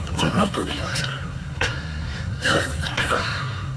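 A man's quiet mumbling and whispering in short fragments over a steady low hum, with one sharp click a little under two seconds in.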